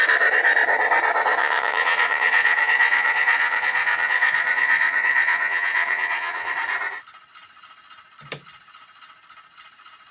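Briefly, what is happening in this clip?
H0-scale model trains running on the layout: a steady rolling and motor noise with a steady high tone, growing louder as a train of coaches passes in front.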